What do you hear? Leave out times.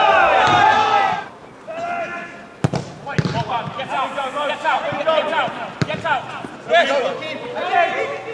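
Several voices shouting at once as a player is brought down in a tackle. Later come three sharp thuds of a football being struck, with players calling out between them.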